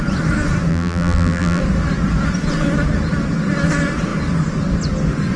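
A flying insect buzzing faintly and steadily.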